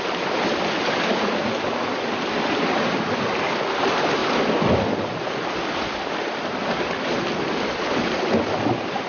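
Sea waves surging and breaking against rocks, a steady rushing wash with a heavier surge about halfway through, mixed with wind on the microphone.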